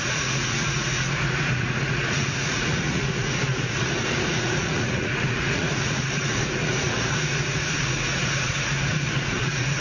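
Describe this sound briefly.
Sport motorcycle engine running hard at steady high revs during a top-speed run, with wind rushing over the onboard camera. The pitch holds nearly constant, echoing inside a road tunnel.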